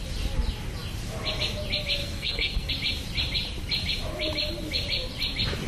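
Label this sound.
bird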